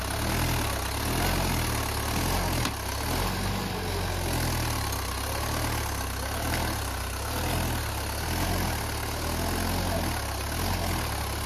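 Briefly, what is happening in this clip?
Swaraj 843 tractor's diesel engine running steadily, its level swelling and dipping a little.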